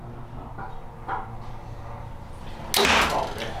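A Prime Inline 3 compound bow is shot once about three seconds in: a single sharp snap as the string is released and the arrow flies, after a few seconds held at full draw.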